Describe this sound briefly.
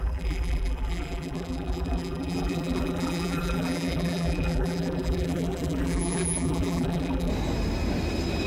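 Light-rail tram passing close by: wheels rumbling on the rails under a high electric motor whine.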